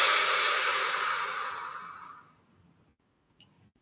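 A woman's long breath blown out slowly through pursed lips, a steady hiss that fades away and ends about two and a half seconds in.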